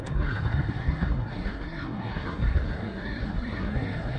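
Spinning reel being cranked to wind in a hooked fish, a steady wavering whir, over low wind rumble on the microphone.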